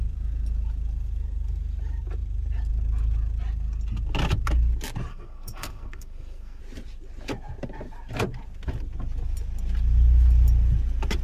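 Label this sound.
car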